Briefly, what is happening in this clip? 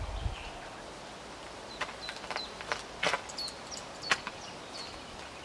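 A horse's hooves stepping on gravel at a walk: a few irregular sharp clicks and crunches.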